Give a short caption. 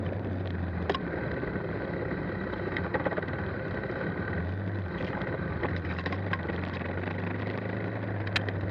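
KTM 390 Adventure's single-cylinder engine running at a steady low pace on a dirt trail. Its note rises and dips a little with the throttle, over tyre and wind noise, with a few short clicks and knocks.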